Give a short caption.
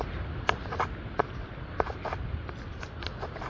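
Footsteps crunching on a sandy dirt path, a steady run of short sharp steps, over a steady low rumble.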